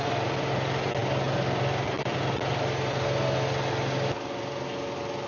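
A John Deere 4075R compact tractor's diesel engine runs steadily under load while driving a 10-foot flex-wing rotary mower through grass. A little over halfway through, the sound abruptly drops and changes character.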